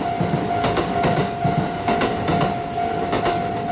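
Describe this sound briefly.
A level-crossing warning bell rings in rapid, even dings while a Kintetsu train rolls through.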